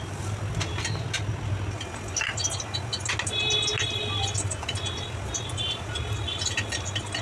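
Metal tongs and a spoon clinking against a ceramic plate: a few scattered taps, the two loudest about two and a half and four seconds in, each with a brief ring from the plate. A steady low hum runs underneath.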